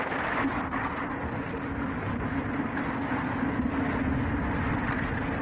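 Steady rush of fast-flowing river water through white-water rapids or a spillway, with a steady low hum running through it.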